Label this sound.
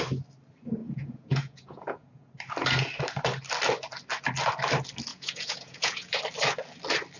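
foil wrapper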